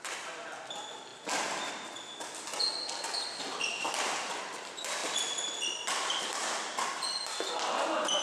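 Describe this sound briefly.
Badminton rally echoing in a large hall.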